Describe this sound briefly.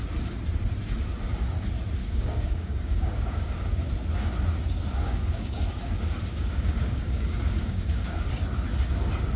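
Freight cars of a Norfolk Southern manifest train rolling past: a steady rumble of steel wheels on the rails, with repeated clacks as the wheels cross rail joints.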